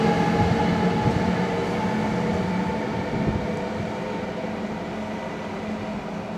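Eurostar Class 373 high-speed electric train pulling away, its steady electrical hum and wheel rumble fading as it recedes.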